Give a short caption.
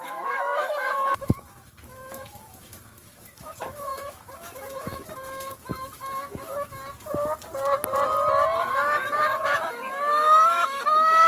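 A flock of brown laying hens clucking and squawking, many short calls overlapping without a break.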